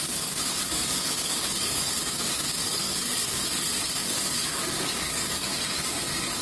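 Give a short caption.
Bathroom sink faucet running steadily into the basin while hands are washed under the stream.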